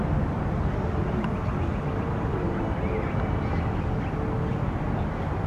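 Steady low outdoor background rumble, with a faint on-and-off hum and a few faint bird chirps.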